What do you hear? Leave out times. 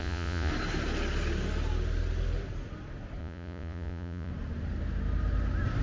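Road traffic: a steady low rumble of passing vehicles.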